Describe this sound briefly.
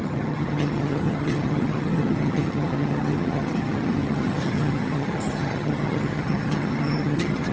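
Passenger train running on the rails, heard from its open doorway: a steady low rumble of wheels on track.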